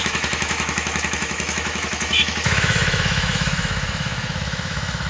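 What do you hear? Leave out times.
Street traffic.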